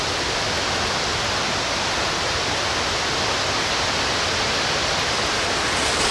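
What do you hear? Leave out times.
Steady outdoor hiss of woodland ambience.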